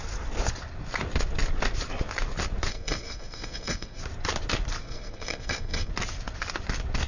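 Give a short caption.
A deck of oracle cards being shuffled by hand: quick, irregular clicks and slaps as the cards slide against one another.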